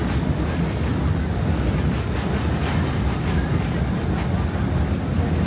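Low, steady rumble of a passing train, with a run of rapid wheel clatter in the middle.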